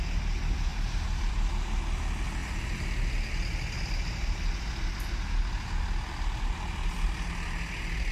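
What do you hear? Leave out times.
Great Western Railway Turbo diesel multiple unit running past along a station platform: a steady low diesel engine drone with wheel and rail noise.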